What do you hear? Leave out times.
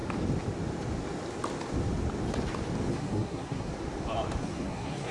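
Tennis rally.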